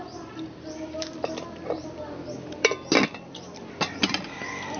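A metal serving spoon clinking and scraping against a plate as food is scooped out. It gives a scatter of sharp clinks, the loudest a little after three seconds in.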